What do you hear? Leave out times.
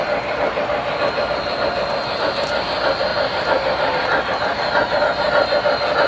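O-scale model trains running on metal track: a steady rumble of metal wheels on the rails.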